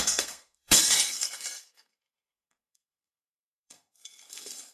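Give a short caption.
Ceramic dinner plates cracking and shattering under the stomp of a platform high heel.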